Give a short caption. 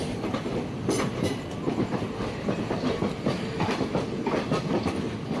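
Simhapuri Express passenger train running along the track: a steady rumble with the clickety-clack of wheels over rail joints and scattered sharp knocks.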